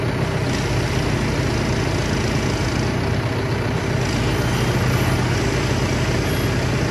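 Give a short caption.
John Deere 6125 tractor's diesel engine running steadily at low revs while its front loader is worked.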